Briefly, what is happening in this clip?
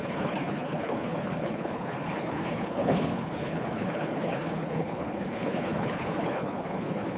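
Steady road and engine noise heard from inside a vehicle travelling at speed on a highway.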